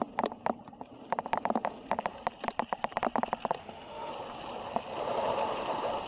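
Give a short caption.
Mountain bike riding over rough ground: a dense, irregular clatter of knocks and rattles as it goes over bumps, with tyres crunching over gravel and dry leaves.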